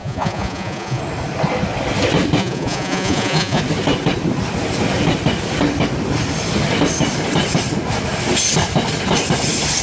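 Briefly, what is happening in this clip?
Electric commuter train passing close by on ground-level track.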